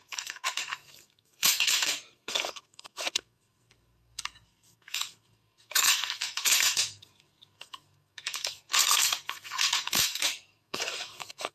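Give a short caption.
Shotgun's metal action being worked by hand.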